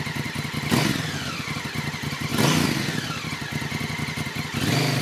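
Motorcycle engine running, revving up sharply twice.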